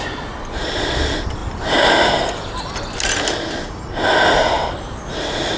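A man breathing heavily, about four slow breaths, with a sharp click about three seconds in.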